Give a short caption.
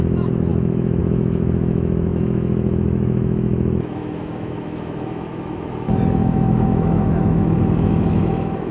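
A ferry's engine running steadily, a loud low drone.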